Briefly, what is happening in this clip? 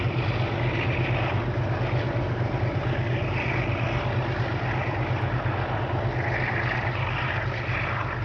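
Diesel-electric locomotives working hard as they climb a steep grade with a heavy train: a steady, low engine drone.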